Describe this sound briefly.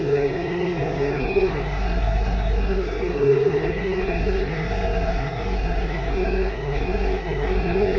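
New Holland tractor's diesel engine running steadily at working speed during tillage, with a steady whine over a low hum.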